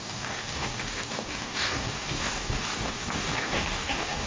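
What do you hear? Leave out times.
A Yorkshire terrier panting in a quick run of short breaths.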